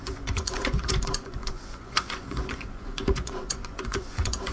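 Computer keyboard keys tapped in quick, irregular keystrokes while working shortcut commands.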